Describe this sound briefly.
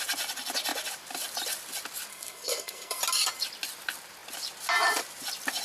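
Scrambled eggs being stirred and scraped in a small electric nonstick pan with chopsticks and a spatula: quick scraping and light clinks of utensils on the pan and bowl.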